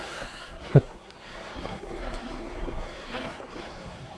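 River water flowing and lapping around a wading angler's legs, a steady wash, with a brief louder sharp sound about a second in.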